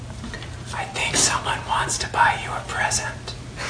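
A man speaking very softly, close to a whisper, for about two and a half seconds.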